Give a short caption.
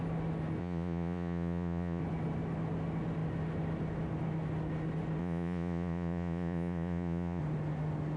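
Self-propelled forage harvester and tractor running steadily under load while chopping corn silage: a constant low engine hum over a dense mechanical rush.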